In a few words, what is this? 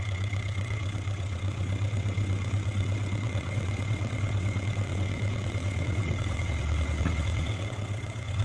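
boat engine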